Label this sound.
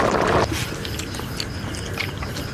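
water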